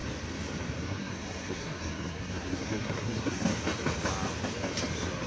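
Loaded coal hopper cars of a freight train rolling past, a steady rumble of steel wheels on rail with clacks over the rail joints. A few sharper clacks stand out in the second half.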